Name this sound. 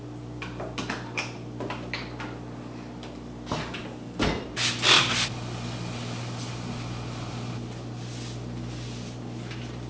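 tap water, dishes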